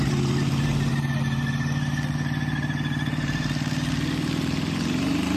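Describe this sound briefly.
Pickup truck's engine held at high revs while it slides in circles with its rear tyres spinning and smoking.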